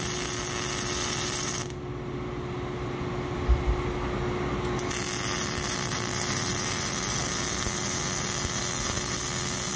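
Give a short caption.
Robotic MIG welding.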